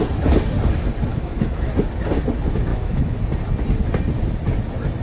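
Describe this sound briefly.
Passenger train running on the rails, its wheels clicking over the rail joints with a dense rumble.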